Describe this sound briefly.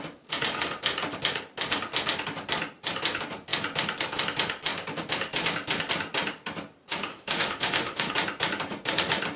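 Brisk typing on a 1972 Brother Wizard Automatic manual portable typewriter.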